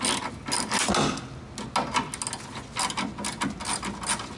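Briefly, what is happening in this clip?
Ratchet wrench clicking in repeated runs of quick strokes, backing out a small 5/16 bolt that holds the power steering cooler.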